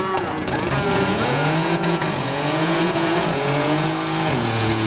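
Six-cylinder demolition derby car engine revving hard, its pitch rising and falling over several seconds, then dropping near the end, as the car spins its wheels in the mud.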